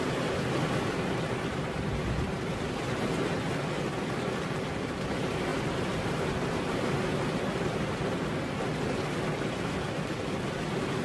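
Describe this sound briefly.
Heavy rain pouring steadily onto a veranda roof, an even, unbroken rush.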